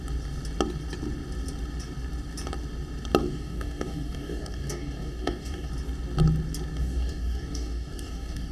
Utena, Lithuania, pipe and rain
small omni microphones inside some pipe (light pole laying on the ground)...it's raining...